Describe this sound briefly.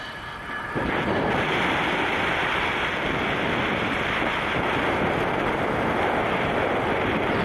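Wind rushing over the camera microphone in tandem paraglider flight, loud and steady.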